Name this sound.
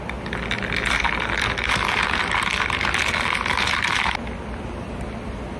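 ice in glass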